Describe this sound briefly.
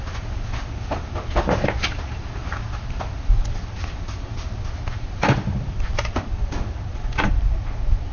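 Hands working stiff copper wire jumpers onto plastic miniature circuit breakers: scattered clicks, taps and rustles over a low steady rumble.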